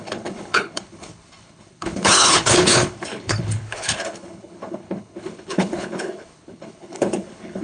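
Insulated electrical wire being handled and pressed into slotted plastic wire duct: scattered light clicks and rustles, with a louder scraping rush lasting about a second just after one and a half seconds in.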